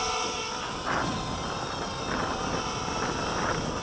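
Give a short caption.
250-size FPV racing quadcopter's electric motors and propellers whining steadily in a low hover.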